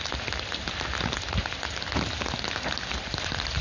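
Light rain falling, a faint steady hiss with many irregular drops ticking on surfaces.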